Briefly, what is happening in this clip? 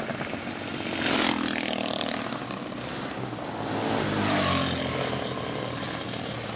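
Small mini bike engine buzzing, its pitch rising and falling repeatedly as it revs.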